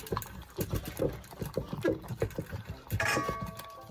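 Labrador retriever eating dry kibble from a plastic slow-feeder bowl: irregular crunching, and kibble clattering against the bowl. A short squeak comes about three seconds in.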